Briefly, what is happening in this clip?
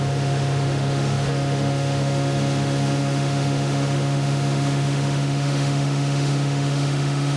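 Motorboat engine running at a steady towing speed, pulling a water skier, over the rush of the boat's wake.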